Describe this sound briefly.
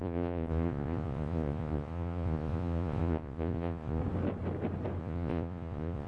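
Wind buffeting the microphone on a ferry's open deck in irregular gusts, over the steady low drone of the ship's engines and the rush of the sea.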